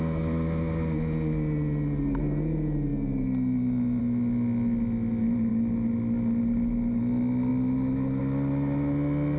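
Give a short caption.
KTM RC single-cylinder sport bike engine heard onboard at track speed, its note climbing and falling as the throttle opens and closes through the corners. The pitch steps abruptly several times at gear changes, over a low rush of wind.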